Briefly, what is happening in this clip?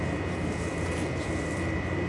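Soft scratchy rustling and rubbing of dough being rolled and pressed in crushed-biscuit crumbs on a metal tray, over a steady background hum.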